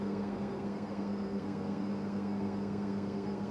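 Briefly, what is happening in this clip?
A steady low hum with fainter overtones over a constant hiss, unchanging throughout: the room tone of the recording.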